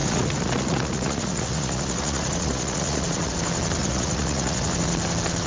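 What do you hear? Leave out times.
MT-03 gyroplane in cruise flight, heard from on board: the engine and pusher propeller give a steady, even drone with a low hum and a hiss of rushing air, unchanging throughout.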